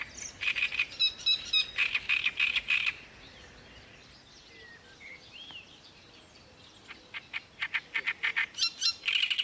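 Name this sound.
great reed warbler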